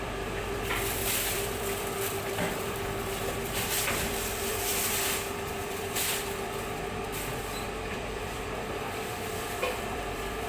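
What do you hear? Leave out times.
Butcher's knife scraping and cutting through pork on the bone, with a few sharp knocks against the steel table, over a steady machine hum with a constant tone.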